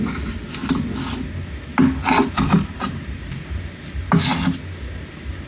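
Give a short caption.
Chef's knife chopping bell peppers on a cutting board: irregular knocks of the blade on the board.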